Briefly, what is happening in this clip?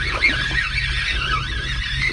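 A spinning reel being cranked to play a hooked pike.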